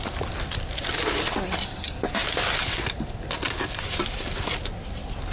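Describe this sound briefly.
Metal tongs clicking and scraping against whole grilled fish, a wire grill and a stainless steel tray as the fish are lifted off the charcoal and set down: a run of sharp clicks and knocks.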